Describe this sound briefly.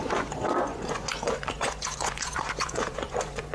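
Close-miked eating sounds of spicy braised beef bone marrow: chewing and biting with many small mouth clicks, broken by several louder, longer bursts as the marrow is sucked from the bone sections.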